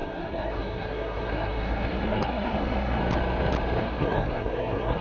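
Suzuki Burgman 650 scooter's parallel-twin engine running while riding along. The engine note grows stronger about one and a half seconds in and eases again past the middle, with a few sharp ticks scattered through.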